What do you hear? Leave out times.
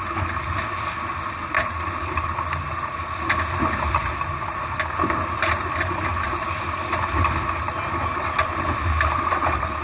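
Water rushing and splashing along the hulls of a small catamaran under sail, with wind on the microphone: a steady low rumble with scattered sharp ticks.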